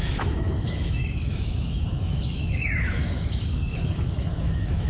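Steady high-pitched insect drone over a low rumble, with a bird giving one descending whistled call about two and a half seconds in.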